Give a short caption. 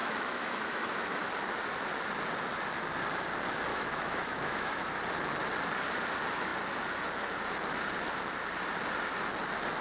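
Steady rush of wind over the microphone of a keychain camera mounted on the wing of a Phoenix 1600 electric RC glider in flight.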